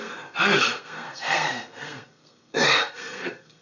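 A man coughing and clearing his throat in several short, separate bursts.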